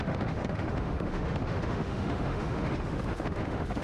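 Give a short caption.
Express passenger train running at speed, a loud steady rumble of wheels on the track.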